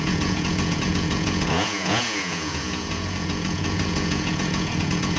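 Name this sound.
chainsaw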